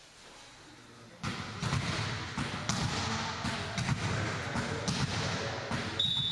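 Volleyball gym between points: from about one and a half seconds in, irregular thuds and knocks like a ball being bounced on the court floor, over hall noise. Near the end a referee's whistle gives one steady blast of just over a second, the signal to serve.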